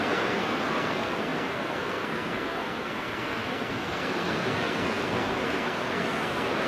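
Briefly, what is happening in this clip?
Gulf of Mexico surf breaking gently on the beach below, a steady wash that rises and falls slowly.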